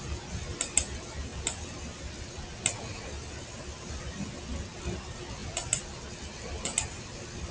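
Computer mouse button clicking, about eight sharp clicks spread unevenly, several coming in quick pairs, as anchor points are selected and dragged.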